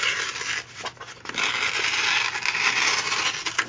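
A sheet of cardstock torn by hand, the tear pulled towards the tearer to leave a rough edge. Two long rips, the second starting about one and a half seconds in and lasting over two seconds.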